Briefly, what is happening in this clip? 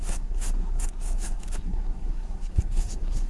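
Pencil scratching on drawing paper in quick sketching and hatching strokes, over a steady low hum.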